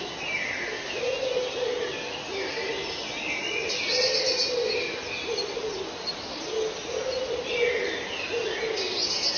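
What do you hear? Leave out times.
Forest birds calling.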